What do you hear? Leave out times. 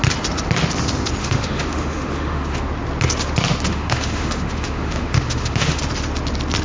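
Soccer ball being kicked against a high wall again and again, each pass and rebound a sharp smack.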